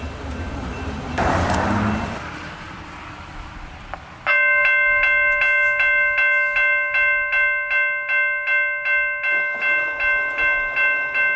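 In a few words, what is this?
crossing bell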